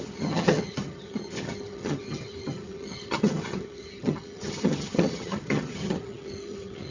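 Plastic wrapping and cardboard packing boards being handled: scattered rustles, crinkles and light knocks, over a steady hum.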